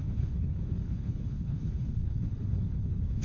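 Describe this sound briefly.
Steady low rumble of a high-speed passenger train running at speed, heard from inside the passenger cabin, with a few short, faint high swishes over it.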